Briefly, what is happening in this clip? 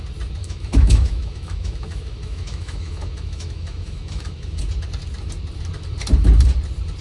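Steady low rumble of a sleeper-train cabin, with scattered small clicks and three louder knocks spread through, as the cabin's fittings and controls are handled.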